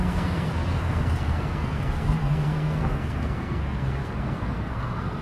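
Steady rumble of city road traffic, with the low hum of vehicle engines running.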